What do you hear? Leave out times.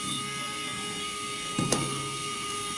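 Small electric hydraulic pump on a scale model truck spinning up into a steady high whine as the hydraulic lift rod is lowered.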